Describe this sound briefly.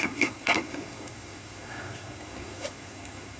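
Light clicks and ticks of a precision screwdriver working the tiny screws of an iPhone 11's metal connector bracket. A few single clicks come first.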